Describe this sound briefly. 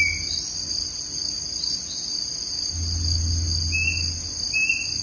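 Steady night-time insect chorus of crickets trilling, with an unidentified animal call cutting through.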